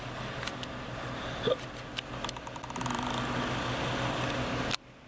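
Cardboard box being handled and its flaps opened, with rustling and a few light clicks over a steady low hum; the sound drops away abruptly about five seconds in.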